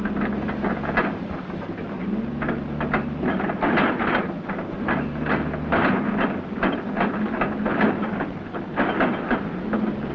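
Cargo being loaded onto trucks: an engine running steadily under a string of irregular metal clanks and knocks, which come thickest in the middle and thin out near the end.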